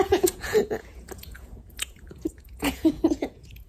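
Someone chewing and biting into a MrBeast chocolate bar close to the microphone, with small wet clicks of chewing, broken by a few short vocal noises.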